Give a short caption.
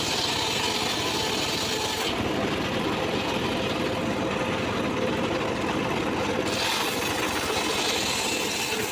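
Homemade table-mounted circular saw ripping teak into boards.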